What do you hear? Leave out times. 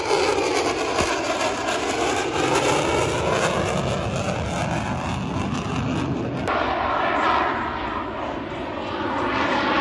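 Lockheed Martin F-22 Raptor's twin afterburning turbofans running at high power as the fighter passes low and manoeuvres. The jet noise is loud and continuous, with a whooshing tone that sweeps down and up as the aircraft passes.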